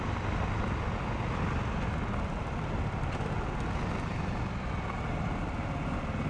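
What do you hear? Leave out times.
Honda Clubman single-cylinder motorcycle engine running steadily on the move, mixed with a steady rush of wind noise on the microphone.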